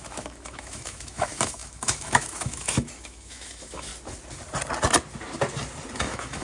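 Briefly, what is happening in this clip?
Plastic shrink wrap on a trading card box crinkling and tearing as it is peeled off by hand.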